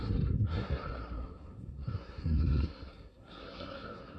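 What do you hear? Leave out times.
A person breathing heavily after climbing the tower stairs.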